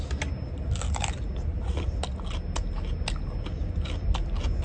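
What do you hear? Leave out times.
Close-up chewing of spicy rice-noodle salad with pork ear and raw radish: wet mastication with short, crisp crunches scattered throughout.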